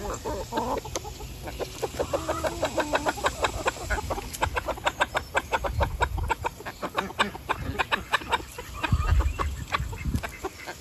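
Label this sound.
chicken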